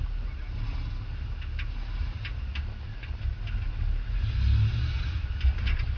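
Off-road vehicle driving uphill on a rough track: low engine and drivetrain rumble with sharp knocks and clatter from the body as it goes over bumps. The rumble swells about four and a half seconds in, with one sharp knock.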